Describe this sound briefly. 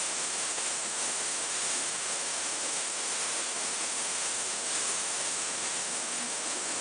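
Ultrasonic cleaning tank running: a loud, steady high-pitched hiss from the cavitating cleaning bath.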